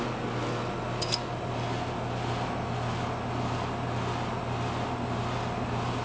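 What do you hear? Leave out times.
Air-conditioning condenser unit running with a steady low hum.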